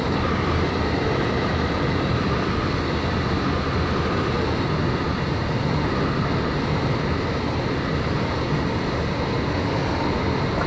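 Steady rush of airflow around a glider's canopy and fuselage, heard from inside the cockpit in engineless flight. A couple of faint clicks near the end.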